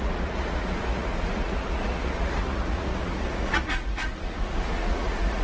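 Steady low rumble and wind noise on the microphone, with a brief sharp sound about three and a half seconds in.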